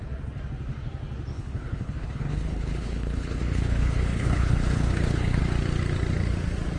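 A motor vehicle's engine passing close by, growing louder toward the middle and easing off near the end, over general street noise.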